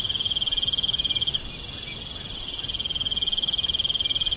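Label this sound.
cricket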